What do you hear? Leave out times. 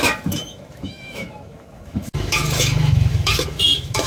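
Metal ladle clinking and scraping against an aluminium cooking pot as chunks of meat are stirred, with a few short, high squeaks among the knocks.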